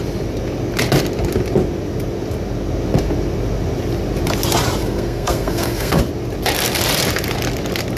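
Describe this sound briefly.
Plastic net bag of carrots being torn open and handled: irregular crinkling and sharp cracks, with the odd knock of carrots, over a steady low hum.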